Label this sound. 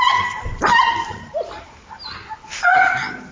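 dog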